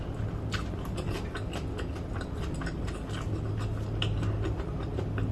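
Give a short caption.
Close-up chewing of fried rice eaten by hand, with many small wet mouth clicks and smacks scattered through, over a steady low hum.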